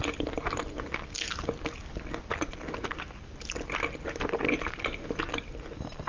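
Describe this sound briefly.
Close-miked biting and chewing of Napoleon cake: the flaky puff-pastry layers and crumb topping crunch and crackle in many sharp little bursts between softer, moist chewing.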